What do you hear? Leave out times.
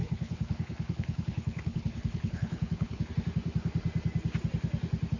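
Vehicle engine running at low revs with a fast, even pulsing beat that grows louder, as it labours up a steep hill.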